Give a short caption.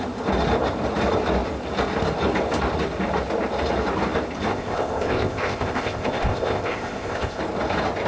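Whirlpool Duet WFW97HEDC front-loading washer's direct-drive drum turning through one main-wash tumble. Wet towels lift and drop with water splashing and occasional knocks.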